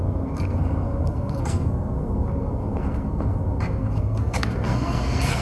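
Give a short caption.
Leather being hand saddle-stitched with two needles: thread drawn through the punched holes in short rasping, creaking strokes.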